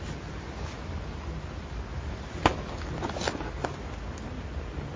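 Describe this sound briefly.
Handling noise from a handheld phone: a few light clicks and taps.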